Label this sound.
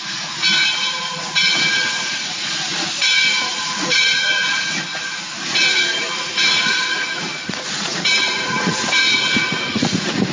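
steam locomotive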